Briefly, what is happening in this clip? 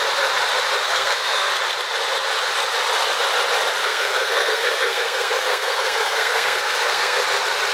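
Marx 1666 toy steam locomotive running on three-rail track: a steady running noise of its electric motor and wheels on the rails.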